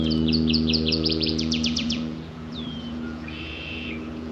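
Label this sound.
songbird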